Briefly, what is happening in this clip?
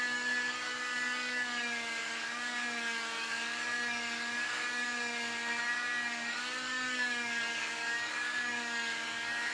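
Oscillating cast saw running steadily as it cuts through a blue fiberglass leg cast, its pitch dipping and rising as the blade meets the cast.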